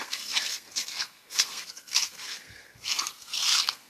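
Footsteps crunching through dry fallen leaves and grass, an irregular crackle about every half second.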